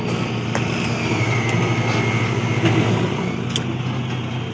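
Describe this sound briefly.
A steady low engine hum from machinery running nearby, with a few sharp clicks as a grout hose is fastened onto an epoxy injection nozzle with binding wire and pliers.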